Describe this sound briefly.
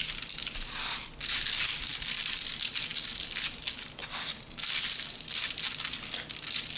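Salt and pepper being added by hand to cut potatoes, onion and cauliflower on a parchment-lined baking sheet.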